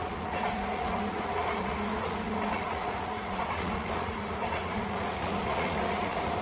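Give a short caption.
Sotetsu 8000-series electric train (set 8701F) running at a steady speed, heard from inside the car: a continuous rumble with a steady motor tone and wheels clicking over rail joints now and then.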